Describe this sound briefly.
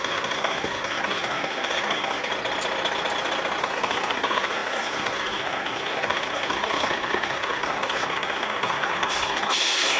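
The diesel engine of a 1996 Freightliner FLD120 grain truck idles steadily.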